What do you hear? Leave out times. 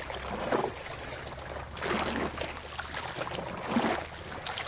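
Running water splashing and gurgling: a steady rush broken by frequent, irregular splashes.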